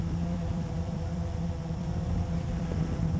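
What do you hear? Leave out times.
Blade 350QX quadcopter's four brushless electric motors and propellers, heard from the GoPro on board, buzzing steadily in flight, the pitch wavering slightly up and down.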